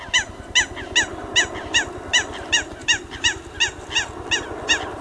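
A bird calling over and over in a fast, even run of short falling notes, about three a second, over a steady low rushing noise.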